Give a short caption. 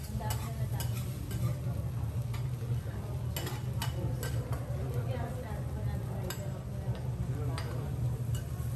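Japanese fried rice sizzling on a teppanyaki griddle while it is stirred and chopped with two metal spatulas, the spatulas clicking and scraping on the steel plate at an irregular pace. A steady low hum runs underneath.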